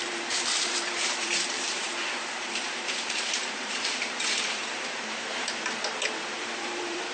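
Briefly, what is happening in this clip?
Kitchenware being handled on a table: scattered clinks and clatters.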